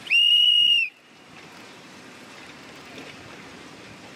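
A whistle blown once: a single loud blast a little under a second long on a steady high pitch, with a quick rise at the start. Steady wind and water noise follows.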